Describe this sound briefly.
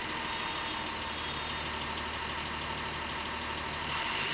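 MAN Lion's Classic city bus's MAN D0826 LOH six-cylinder diesel engine idling, heard from inside the cabin.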